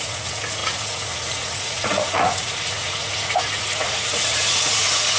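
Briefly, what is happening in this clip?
Chopped tomatoes sizzling in hot oil with fried onions in an aluminium pot.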